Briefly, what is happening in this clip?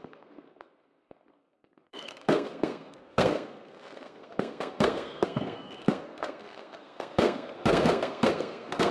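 Many fireworks going off together: a rapid, overlapping run of bangs and crackles from aerial shells and firecrackers.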